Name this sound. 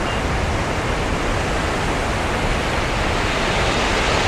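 rushing water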